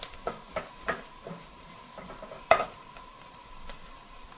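Diced onion and curry powder sizzling as they fry in a stainless steel pot, while a wooden spoon stirs and scrapes against the pan. One sharper knock of the spoon on the pot comes about two and a half seconds in.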